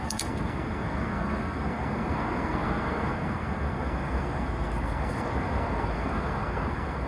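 Brian Nadeau / Sharp By Design Hurricane titanium frame-lock flipper knife flicked open: the tanto blade swings out on its bearings and locks up with a sharp double click under half a second in. A steady low rumble runs underneath.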